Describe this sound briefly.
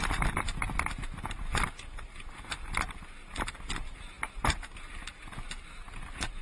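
Mountain bike rattling over a rocky desert trail: irregular clatter and sharp knocks as the tyres and frame hit loose rock, over a steady rolling noise.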